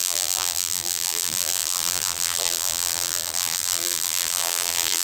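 Whiteboard eraser rubbing back and forth across a whiteboard in quick repeated strokes, wiping off marker writing.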